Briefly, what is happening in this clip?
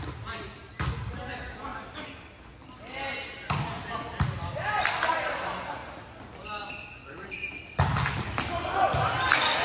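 A volleyball being struck again and again during rallies, each hit a sharp smack echoing around a large gym, with players and spectators shouting in between.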